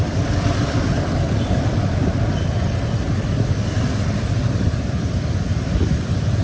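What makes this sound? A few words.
road traffic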